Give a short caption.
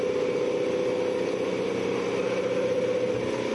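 Steady, loud hum of running machinery, a constant mid-pitched drone from the ride's motor equipment.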